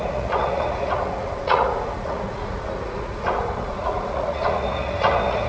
amazing amalgam of sounds from a pedestrian suspension bridge on Princes Island Calgary Canada
21 April 2010, ~21:00